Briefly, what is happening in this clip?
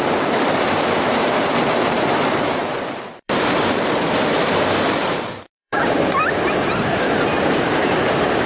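Loud, steady rush of water pouring over the stone cascades and waterfall of an urban stream.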